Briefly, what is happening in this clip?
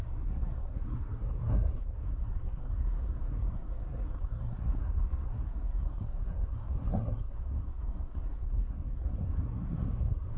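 Steady road and engine rumble of a car at highway speed, heard from inside the cabin.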